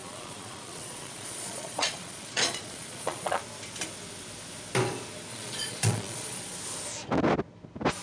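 Ramen shop ambience: a steady hiss with scattered clinks and knocks of dishes and utensils, and a louder clatter about seven and a half seconds in.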